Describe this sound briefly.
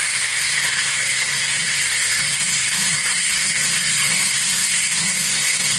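A rotary die grinder running with its bit inside the port of a motorcycle's aluminium cylinder head, porting and polishing it: a dense steady hiss over a low hum.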